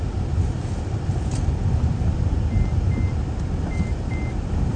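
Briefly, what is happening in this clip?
Steady low engine and road rumble inside the cabin of a 2011 Acura TSX driving on snowy roads, with a few brief swishes.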